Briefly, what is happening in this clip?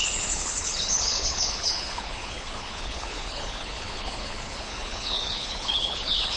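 Songbirds chirping and calling in scattered bursts over the steady rush of a distant waterfall.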